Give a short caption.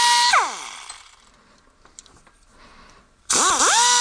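Handheld rotary grinder with a carbide burr cutting a V-groove along a crack in an aluminium clutch housing to prepare it for TIG welding. Its high whine runs in several bursts.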